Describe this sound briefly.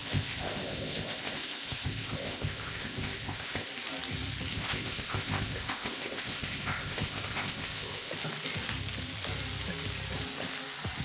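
Chicken pieces sizzling steadily in hot oil in an iron skillet, while a slotted metal spatula scrapes the pan and turns them, with irregular knocks and clicks of metal on iron.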